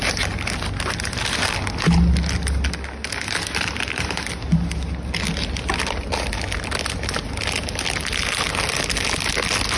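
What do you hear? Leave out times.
Plastic courier mailer bag crinkling and rustling as it is handled and torn open, with scattered sharp knocks and clicks.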